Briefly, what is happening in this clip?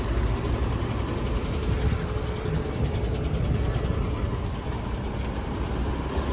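Highway traffic: a steady low rumble of vehicle engines and tyres.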